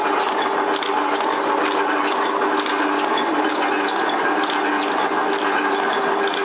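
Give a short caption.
Automatic chain-link bending machine running.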